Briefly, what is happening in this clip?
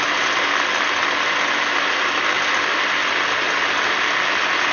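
Tefal electric mini chopper motor running steadily, its blades chopping shallots in the bowl.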